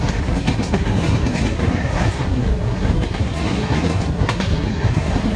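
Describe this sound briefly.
Karaikal Express coaches running at high speed, heard from an open coach door: a steady rumble of wheels on rail with clickety-clack over the joints.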